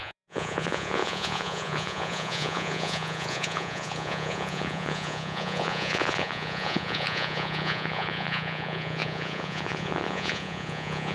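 Motorcycle engine running steadily while it rides through shallow floodwater, with water splashing; a louder splash about five and a half seconds in.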